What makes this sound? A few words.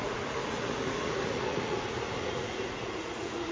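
train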